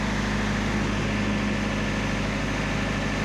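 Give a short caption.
Wood-Mizer LT70 Super Wide portable sawmill running steadily, its engine driving the band blade through yellow poplar boards being edged.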